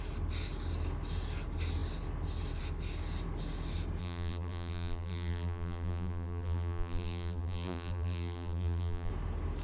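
Marker tip scratching across drawing paper in quick, repeated shading strokes, about two or three a second, over a steady low hum.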